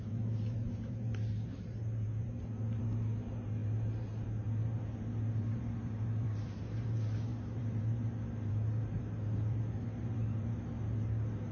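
A steady low hum over a rumbling noise, unchanging throughout.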